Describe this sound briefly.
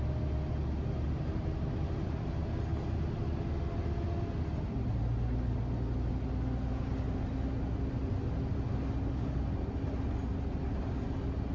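Scania N230UD OmniCity bus's five-cylinder diesel engine and transmission heard from inside the cabin, pulling under load as the bus drives along.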